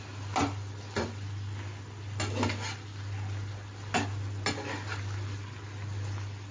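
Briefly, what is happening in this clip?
Metal slotted spatula stirring chicken pieces in a frying pan, giving irregular scrapes and knocks against the pan.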